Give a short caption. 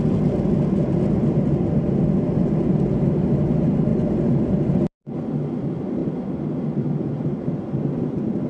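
Jet airliner cabin noise in cruise: the steady rush of engines and airflow heard from a window seat.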